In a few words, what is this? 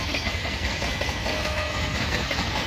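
passenger train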